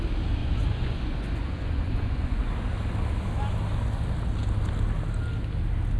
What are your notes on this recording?
seeing as many sites as possible on my day and a half trip to Berlin... next destination Hackescher Markt...